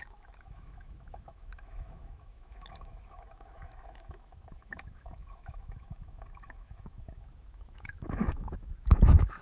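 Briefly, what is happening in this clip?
Seawater around a camera in a waterproof housing, heard underwater.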